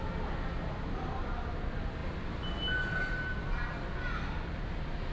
In Hall MRT station
Sony PCM D50+ Soundman OKM II
Zhonghe District, New Taipei City, Taiwan, May 2012